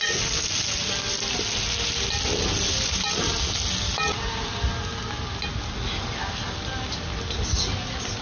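Sausage slices, red onion and carrot sizzling as they fry in a cauldron, stirred, with a few sharp knocks of a utensil against the pot. The sizzle drops away about halfway through.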